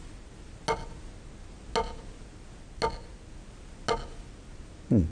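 Wooden drumsticks striking a rubber practice pad in slow full strokes with American grip: four single hits about a second apart, each with a short ring.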